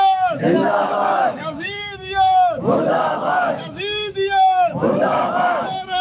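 A man's amplified voice calling out in long, held, wavering cries, answered each time by a congregation of mourners wailing together. The call and the mass response alternate about every two seconds, three times over: collective lamentation at a majlis.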